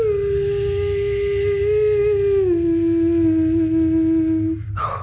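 Beatboxer humming one long held note over a low buzzing bass drone; the note steps down in pitch about two and a half seconds in. Near the end a short sharp hiss cuts in.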